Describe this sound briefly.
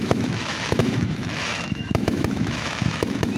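Fireworks display: aerial shells bursting one after another in quick succession, a near-continuous run of bangs.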